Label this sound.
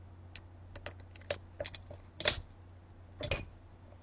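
handling objects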